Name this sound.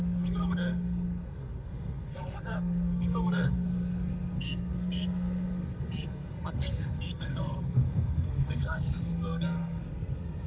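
car engine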